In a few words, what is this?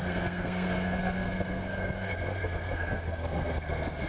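race car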